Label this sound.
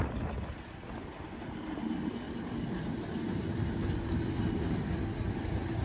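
diesel locomotive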